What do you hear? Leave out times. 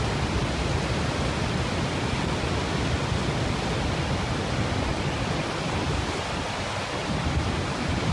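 Steady rushing roar of the Niagara River rapids and Horseshoe Falls, a continuous wash of water noise, with an uneven low rumble of wind on the microphone underneath.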